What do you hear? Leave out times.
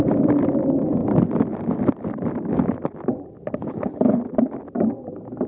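Mountain bike riding a bumpy trail, heard from a camera on the bike or rider: tyres rolling and the bike rattling and knocking over bumps, with wind on the microphone.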